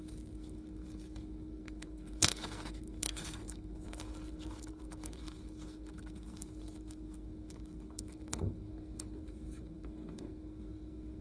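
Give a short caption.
Hard plastic slime containers being handled, with a run of small clicks and crackles.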